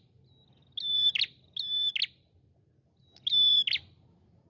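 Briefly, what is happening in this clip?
A caged red-headed prenjak calling over and over.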